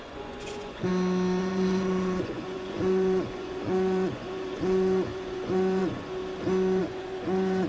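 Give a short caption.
Stepper motors of an Anet A8 3D printer driving the print head back and forth.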